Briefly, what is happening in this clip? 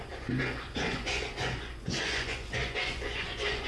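Golden retriever puppies panting in quick, noisy breaths as they play-fight.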